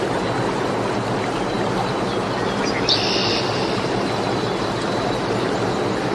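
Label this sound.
stream and bird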